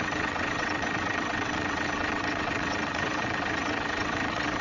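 Cummins 12-valve 6BT 5.9-litre inline-six turbodiesel with a P7100 injection pump, idling steadily.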